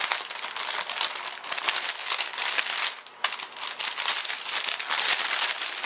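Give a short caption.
Clear cellophane packaging crinkling continuously as embellishment packs are pulled out of a cellophane bag.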